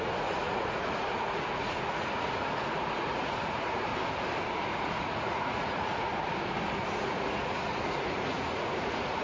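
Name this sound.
freight train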